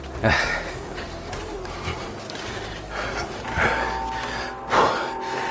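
A man laughing briefly about half a second in, then breathing hard and gasping: he is out of breath after running on a treadmill. A faint steady tone comes in about three and a half seconds in.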